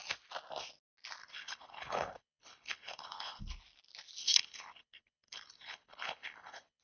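Velcro hook-and-loop fastener crackling in a series of short, quiet strokes with brief pauses between them, and one sharp click a little past halfway.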